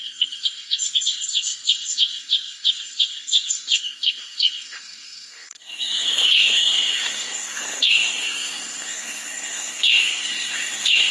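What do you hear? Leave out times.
Black-headed bulbul calls from three recordings joined end to end: first a quick run of short chirps.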